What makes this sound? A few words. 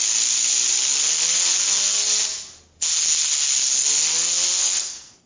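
air blow gun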